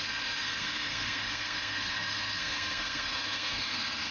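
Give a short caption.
Hilti DD 350 diamond core drill running steadily, its large core bit spinning, with a steady high tone over the motor noise.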